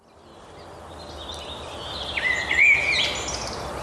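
Birds chirping and calling over a steady background hiss that fades in from silence over the first couple of seconds. The loudest call comes a little under three seconds in.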